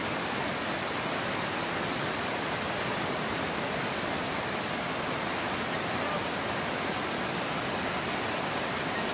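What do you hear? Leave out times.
Floodwater of a swollen, muddy river rushing past in a steady, unbroken wash of churning rapids.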